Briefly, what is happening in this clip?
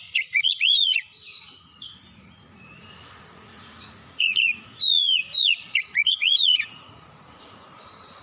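Oriental magpie-robin singing.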